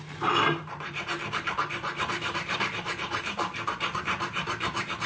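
Small hand file rasping back and forth on a revolver's metal front sight in quick, even strokes several times a second: the final filing that trims the replacement sight down to height.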